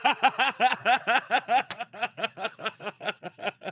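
A person laughing hard in a rapid run of short "ha" pulses, about six a second, growing quieter in the second half.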